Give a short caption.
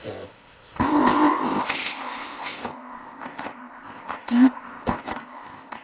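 Lamborghini Huracán's V10 engine starting.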